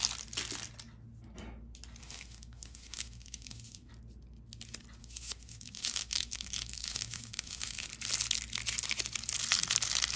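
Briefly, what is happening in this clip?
Foil and cellophane candy wrappers crinkling and tearing as chocolates are unwrapped by hand, in long spells of rustling broken by a few short pauses.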